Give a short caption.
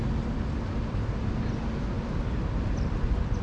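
Steady low rumble of city road traffic.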